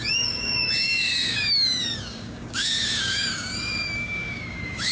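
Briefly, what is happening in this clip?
Newborn puppies crying in thin, high-pitched squeals that rise and fall, one after another throughout, with two or more crying at once at times.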